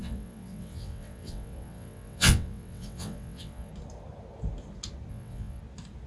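Small clicks and taps of RC crawler parts being handled as a shock absorber is fitted onto the rear axle, with one sharp, louder click about two and a half seconds in.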